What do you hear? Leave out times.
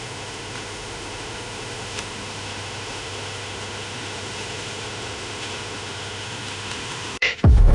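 Chopped onions sizzling in a hot frying pan.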